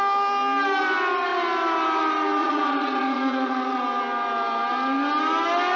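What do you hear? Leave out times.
Tsunami warning siren wailing.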